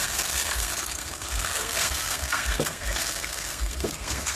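Meat cleaver chopping boiled beef tripe and intestine on a thick wooden chopping block: a few separate knocks of the blade on the wood, spaced a second or more apart, over a steady hiss.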